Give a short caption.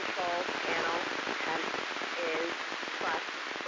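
Hiss and crackle of a weak FM satellite downlink in a radio receiver.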